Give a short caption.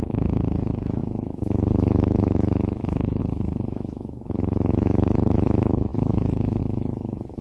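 Kitten purring steadily while its belly is brushed.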